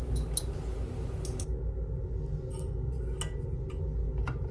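A few light metallic clicks from the linkage and closed-position switch of a Boeing 747 high pressure shutoff valve as it is pushed closed by hand, over a steady low hum. The valve will not reach the fully closed position on its own; it is being helped there to actuate the switch, which points to a weak closing spring or play on the butterfly valve's axle.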